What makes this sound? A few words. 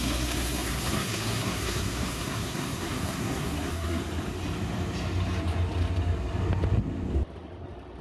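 mixer grinder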